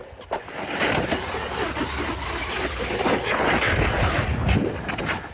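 Traxxas Maxx 4S electric RC monster truck driven hard over icy snow, its Pro-Line Trencher tires churning through snow and ice chunks. The noise picks up about a second in and drops away near the end.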